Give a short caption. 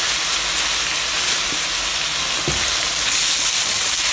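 Onion and spice masala sizzling in hot oil in a nonstick wok while it is stirred with a silicone spatula.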